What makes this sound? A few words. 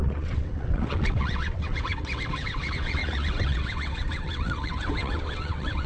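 birds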